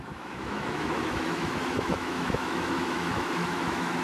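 1975 K-223-W box fan on its high setting, coming up to speed over about the first second and then running with a steady rush of air over a low motor hum. Three short clicks come through, about two, two and a half and four seconds in.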